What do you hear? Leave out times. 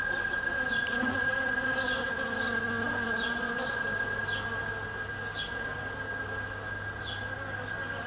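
Many bees buzzing as they work a flowering tree, a wavering hum over a steady high-pitched whine.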